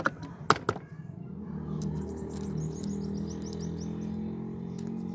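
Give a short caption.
A few sharp metal clicks as the motorcycle engine's magneto flywheel rotor is seated on the crankshaft and its nut is started by hand.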